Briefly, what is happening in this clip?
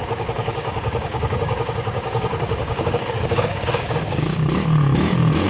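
2011 Suzuki Raider R150's single-cylinder four-stroke engine idling steadily, running very quiet for its age, which the owner credits to good upkeep.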